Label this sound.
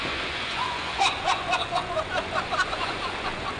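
wind tunnel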